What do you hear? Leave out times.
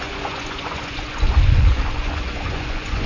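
Water spilling from the rim of an umbrella-topped fountain and splashing below: a steady patter with many separate drops.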